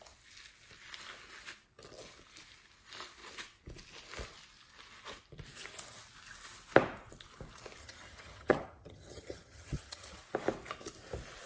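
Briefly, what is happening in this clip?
Foam beads crackling and popping as hands knead and squeeze them into slime in a glass tray.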